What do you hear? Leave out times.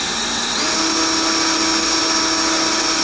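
Cordless drill driving a small hydraulic gear pump in reverse, lowering the bed of a hydraulic dump cart.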